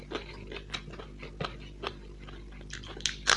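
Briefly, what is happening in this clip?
Close-miked eating of crisp deep-fried samosas and battered fritters: crunchy bites, crackling and wet chewing going on throughout.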